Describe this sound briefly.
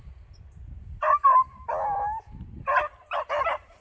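Beagles barking on a trail.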